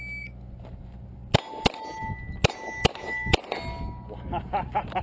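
A shot timer beeps once, then a pistol fires five shots in about two seconds, each followed by the ring of a steel target plate being hit.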